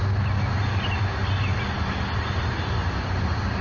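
Car engine idling with a steady low hum. Faint bird chirps sound now and then in the background.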